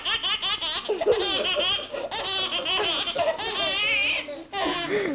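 A baby laughing hard in long runs of high-pitched laughter, with a short break about four seconds in.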